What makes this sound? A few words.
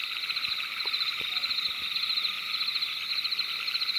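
frog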